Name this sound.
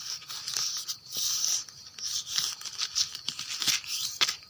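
leaf litter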